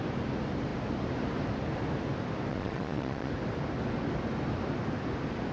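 Sea surf breaking and washing up a sandy beach: a steady, continuous wash of waves with no separate crashes standing out.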